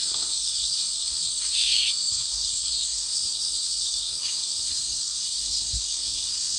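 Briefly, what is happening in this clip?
Cicadas buzzing in a continuous high-pitched drone, with a few short louder buzzes standing out.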